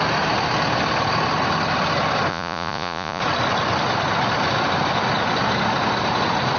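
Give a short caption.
Large diesel coach engines idling, a steady unbroken running noise with faint steady whines above it.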